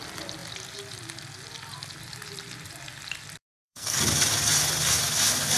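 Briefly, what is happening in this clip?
Meat pieces sizzling faintly in hot oil in a flat iron pan.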